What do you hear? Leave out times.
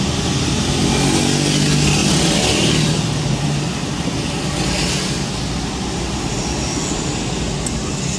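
Slow, congested road traffic: a steady mix of engine and tyre noise from the surrounding cars.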